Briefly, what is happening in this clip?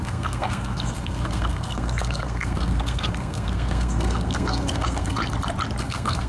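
A dog licking and lapping raw egg out of a stainless steel bowl.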